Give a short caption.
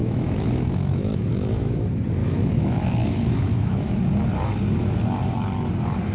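Several quad bikes (ATVs) revving hard as they churn through a deep mud crossing, their engine notes rising and falling as one after another passes, with mud and water splashing.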